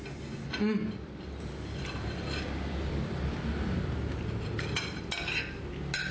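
A spoon clinking against a plate a few times while eating, once about a second in and several times near the end, over a steady low rumble.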